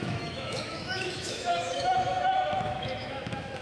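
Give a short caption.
Basketball game sounds echoing in a large gym: a ball bouncing on the hardwood court and players calling out over one another.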